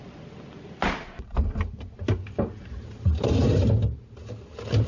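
Refrigerator door opened and things inside knocked and shuffled about: a run of sharp knocks and clatters starting about a second in, with a longer rustle in the middle.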